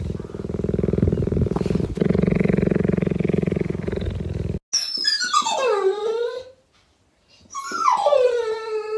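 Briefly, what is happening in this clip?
A cheetah purring.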